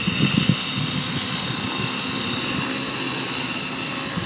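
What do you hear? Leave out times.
Radio-controlled model helicopter flying overhead: a steady high-pitched whine from its motor and rotors.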